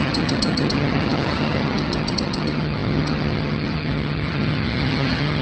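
Light metallic clicks from a motorcycle gearbox shaft's gears being handled and turned, in two quick runs of several clicks each, over a steady background hiss.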